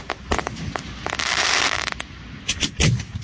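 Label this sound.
fireworks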